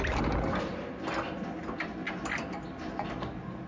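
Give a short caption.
Budgerigars chattering in a cage with soft warbles, chirps and clicks.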